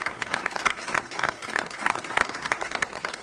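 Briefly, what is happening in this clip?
Audience applauding, many hands clapping fast.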